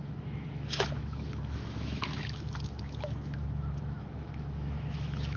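Water splashing and lapping against a kayak hull while a hooked Australian salmon is played beside it and a landing net goes into the water. One short sharper sound comes about a second in, with a few light ticks after it.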